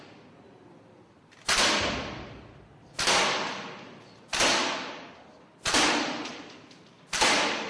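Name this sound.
air gun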